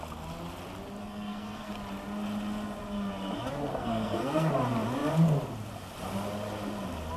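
Kawasaki JS440 stand-up jet ski's two-stroke engine running on the water. In the middle it revs up and down in quick swoops, loudest about halfway through, then settles back to a steady lower pitch and rises once more near the end.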